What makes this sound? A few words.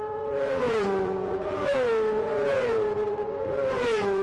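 motorcycle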